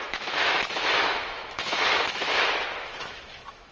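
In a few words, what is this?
handgun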